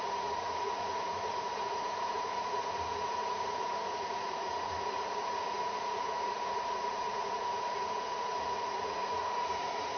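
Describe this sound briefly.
Hot-air blower running steadily with a high, constant whine, heating the back glass of a Sony Xperia 5 smartphone to soften the adhesive before it is pried off.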